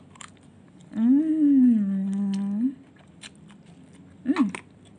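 A person's wordless voice: one long tone about a second in that rises, falls and then holds for nearly two seconds, and a short rising-falling one near the end, among faint light clicks.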